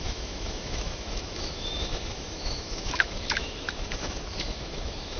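Forest ambience: a steady low rumble with faint, high, short songbird notes in the distance, and a few sharp clicks about three seconds in.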